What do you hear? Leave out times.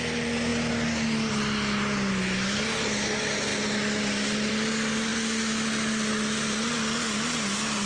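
John Deere pulling tractor's engine going to full power as the pull starts.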